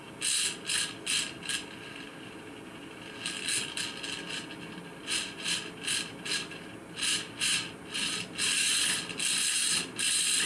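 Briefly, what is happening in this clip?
Servo motor and reduction gear train of a Clifton Precision static air temperature indicator whirring in repeated bursts as it drives the pointer to follow a hand-turned synchro transmitter. Most bursts are short.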